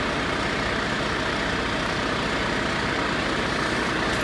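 Steady low rumble of a large vehicle's engine idling, under a constant street hum.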